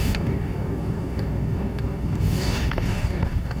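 Steady low rumble of engine and road noise inside a car's cabin while driving in traffic, with a few light clicks.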